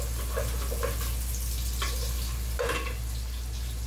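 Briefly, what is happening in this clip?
Wooden spoon stirring and scraping onion and garlic frying in oil in a metal pot, with scattered knocks against the pot.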